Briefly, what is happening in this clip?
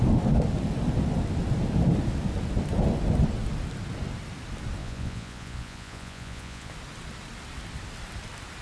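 Thunderstorm: steady rain falling.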